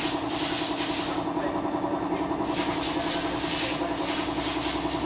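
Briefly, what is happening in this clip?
Steady mechanical drone with a hiss over it, a machine running continuously.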